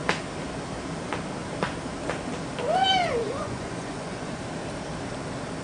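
Burmese kitten meowing once, about two and a half seconds in: a single short call that rises and then falls in pitch.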